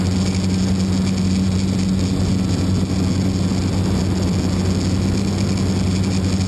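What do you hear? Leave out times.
Model airplane's motor and propeller droning steadily as heard from a camera on board in flight, with a rush of wind over the microphone; the pitch shifts slightly now and then as the throttle changes.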